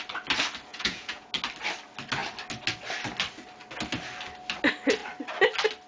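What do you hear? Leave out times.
Golden retriever playing with a plush toy: a dense, irregular run of rustling, clicking and soft knocks as it mouths and shakes the toy on carpet. A few short vocal sounds that rise and fall break in, and a faint steady tone runs underneath.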